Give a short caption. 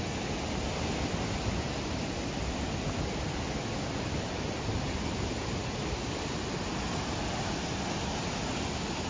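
Mistaya River whitewater rushing steadily through a narrow limestone canyon and over rapids.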